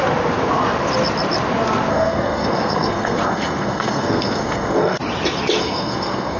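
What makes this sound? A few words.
insect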